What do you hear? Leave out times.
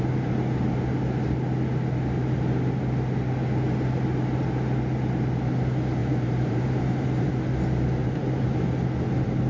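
Mercedes-Benz O-500RSD coach's diesel engine running at low speed as the bus crawls along, heard inside the upper-deck cabin as a steady low drone.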